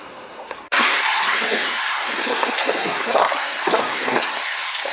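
Busy street ambience. For about the first second there are faint footsteps on cobblestones, then the sound changes abruptly to a louder steady hiss with the voices of passers-by through it.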